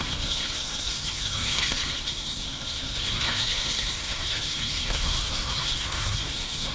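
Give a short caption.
Recirculating dog-bathing system spraying soapy water from a hose nozzle into a wet, lathered coat: a steady hiss of spray and running water.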